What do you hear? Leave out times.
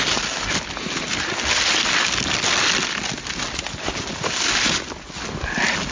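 Dry weed stalks and grass rustling as someone pushes through them.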